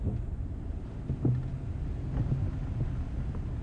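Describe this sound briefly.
Wind buffeting the microphone as a low, steady rumble, with scattered light clicks and knocks.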